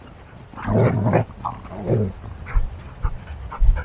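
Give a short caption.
A dog panting close by, scared of an approaching storm, with scattered loud, irregular low bumps.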